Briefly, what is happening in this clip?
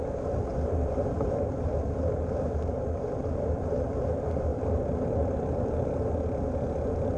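Steady low wind rumble on a bicycle-mounted GoPro's microphone while riding.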